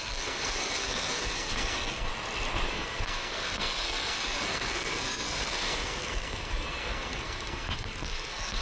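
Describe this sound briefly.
Wind on the microphone over waves washing against shore rocks, with a spinning reel being cranked during a fight with a hooked fish and a few sharp clicks.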